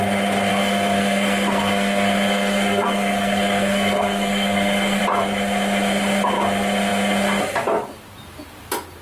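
Whirlpool Indiana 1400 front-loading washing machine's drum motor starting abruptly and running with a steady hum while the drum turns the wash. A soft knock comes about once a second as the laundry drops. The motor cuts off near the end, followed by a couple of clunks and a click.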